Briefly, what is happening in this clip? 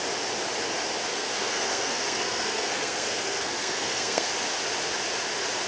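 Steady wash of small ocean waves breaking onto a sandy beach.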